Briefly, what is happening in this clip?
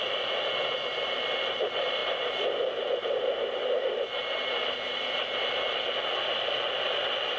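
Sony ICF-A15W clock radio on the AM band giving steady static hiss while the dial is tuned between stations. It picks up a lot of interference, which the owner puts down to the computer equipment around it.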